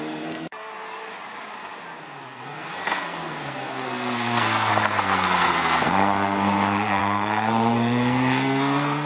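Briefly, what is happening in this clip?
Rally cars at full throttle on a tarmac special stage.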